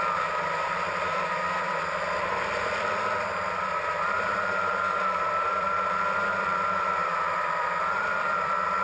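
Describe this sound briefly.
Multirotor drone's electric motors and propellers whining steadily, heard from its onboard camera, the pitch wavering slightly up and down as the craft holds and turns.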